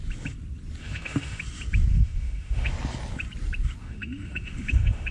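Birds chirping in short, high calls, several a second, over a low rumble.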